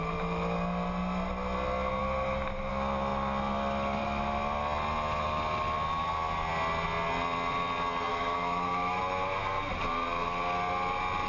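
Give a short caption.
Yamaha sport bike engine running hard on track, heard from the bike itself, its note rising and falling with throttle and gear changes.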